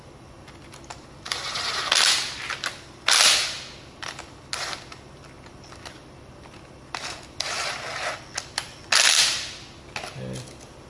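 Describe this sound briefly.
Sharp clacks and knocks of a power-tool motor and its metal gear housing being handled and fitted together, with a few short rattles.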